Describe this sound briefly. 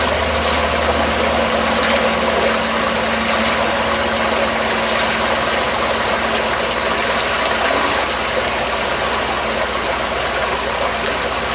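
Shallow river water running and splashing around a wader's legs.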